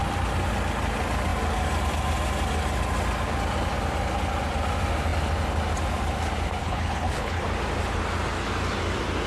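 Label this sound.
car engine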